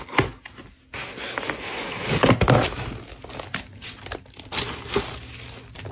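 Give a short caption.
Plastic packaging crinkling and tearing as a metallic mailer bag is opened and a clear plastic bag of small figures is handled and unwrapped.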